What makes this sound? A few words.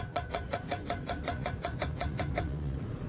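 hammer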